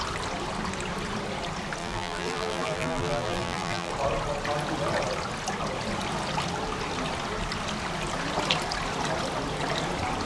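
Water trickling steadily into a swimming pool's overflow gutter beneath the slotted edge grating, with many small ticks and drips.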